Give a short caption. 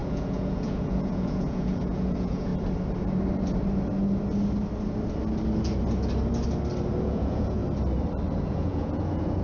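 Mercedes-Benz O 530 G articulated bus heard from inside the passenger cabin while under way: engine and drivetrain running with road rumble, the engine note rising and falling as the bus changes speed.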